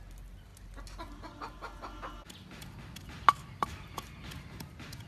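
Chickens clucking for the first couple of seconds. Then a wooden pestle pounds in a clay mortar: sharp knocks about three a second, one much louder than the rest near the middle.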